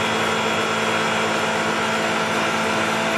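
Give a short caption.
Tormach PCNC 1100 CNC mill's spindle running steadily as a face mill takes a light finishing cut across 6061 aluminum plate: a steady machine drone with several held tones.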